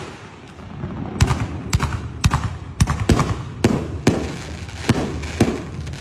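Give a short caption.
Aerial fireworks going off.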